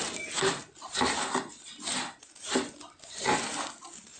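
Steel spoon stirring a dry mix of semolina, grated fresh coconut and sugar in a stainless-steel container, scraping through the mix and against the metal in about seven short strokes, a little faster than one a second.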